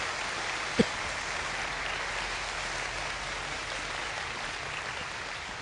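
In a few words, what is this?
applause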